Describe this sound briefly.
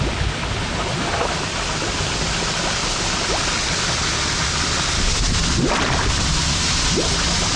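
Flowing river water rushing steadily.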